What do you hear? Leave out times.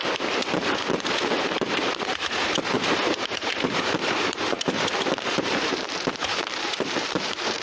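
Fireworks going off in quick succession.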